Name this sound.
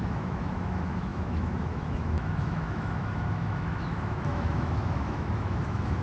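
engine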